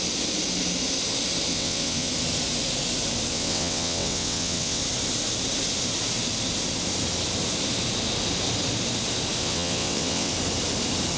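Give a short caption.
A Shinkansen Series 0 train arriving and rolling past close by on the platform track as it slows to stop.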